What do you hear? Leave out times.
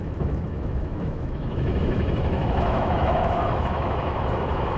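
Cabin running noise of a KiHa 187 series diesel railcar at speed: the diesel engine's deep drone under wheel-on-rail rumble.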